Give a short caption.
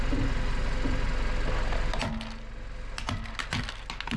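Car tyre rolling slowly over plastic toys and crushing them: clusters of sharp cracking and snapping plastic, with quieter gaps between.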